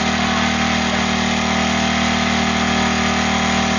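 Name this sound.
hammer drill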